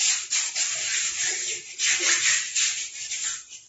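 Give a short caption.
Palms rubbing together briskly, skin on skin: a rough, continuous swishing made of many quick strokes.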